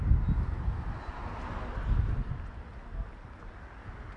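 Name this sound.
wind noise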